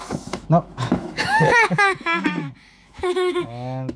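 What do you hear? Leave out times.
People talking and laughing; the recogniser caught no clear words.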